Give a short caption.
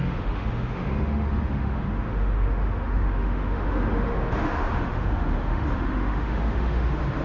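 Road traffic: motor vehicles running and passing with a low engine drone under road noise. The sound changes abruptly a few times.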